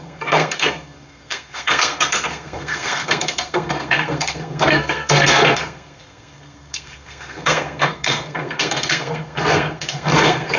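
Stretch Devices click-type torque wrench ratcheting as the bolts of a roller frame's corners are tightened, in quick runs of sharp metal clicks, with a pause of about a second and a half past the middle.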